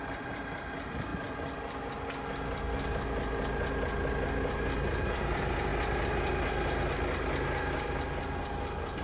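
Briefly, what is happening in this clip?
DAF XF106 tractor unit's 12.9-litre PACCAR MX-13 straight-six diesel idling steadily, with a low rumble that swells and eases.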